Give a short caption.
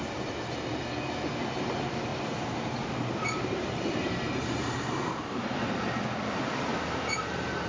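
Amtrak Amfleet passenger cars rolling past at close range, a steady rumble of steel wheels on rail that grows slightly louder.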